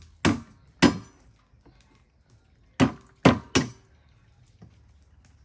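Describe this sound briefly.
Sharp knocks on a wooden chopping board at irregular intervals, singly or in quick runs of two or three.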